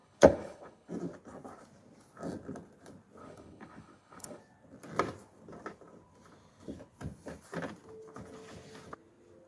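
Irregular knocks, clicks and rustles of a plastic tail-light housing and its wiring loom being handled and pressed into place in a van's rear pillar, with a sharp knock about half a second in.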